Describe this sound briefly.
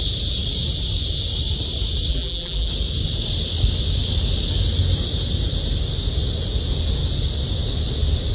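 Male black cicada (Cryptotympana atrata) buzzing.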